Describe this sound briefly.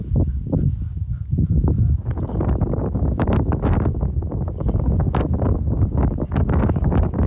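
Wind buffeting the microphone, heavy in the low end, with frequent short knocks and clicks over it.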